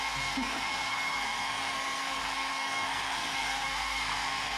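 Handheld hair dryer running steadily: a constant rush of blown air with a steady motor whine on top.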